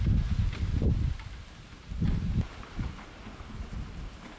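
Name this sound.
rain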